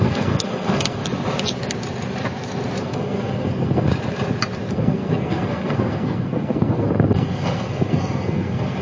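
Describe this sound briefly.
An engine runs steadily in the background with wind on the microphone, mixed with scattered light metallic clicks of hand tools against a radiator hose clamp.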